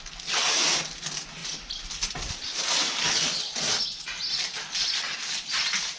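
Rustling and scraping of a carpet-covered cardboard tube being handled and shifted on a workbench, with a louder swish about half a second in and a few small ticks.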